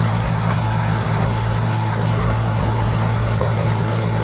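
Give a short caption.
Engine running at a steady idle: a low, unchanging drone with a faint higher tone over it.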